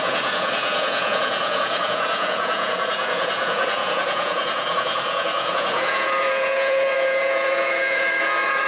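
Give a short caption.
O gauge model steam locomotive running along the track with steady running noise.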